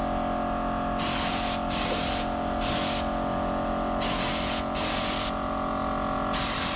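Air spray gun hissing in repeated short bursts as primer is sprayed onto a motorcycle alloy wheel, over a steady mechanical hum.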